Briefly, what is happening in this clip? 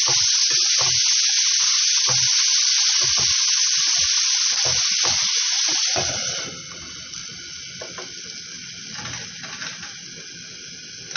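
Ridge gourd and potato pieces cooking in a covered kadai with a steady soft sizzle.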